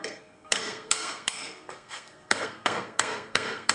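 Repeated metal-on-metal blows from a tool swung as a hammer, knocking temporary supports off a turbocharger's exhaust pipework. There are about nine sharp strikes, a bit more than two a second, each ringing briefly.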